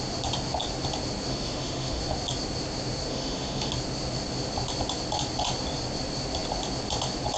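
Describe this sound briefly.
Irregular keystrokes on a computer keyboard, faint and scattered, in small clusters.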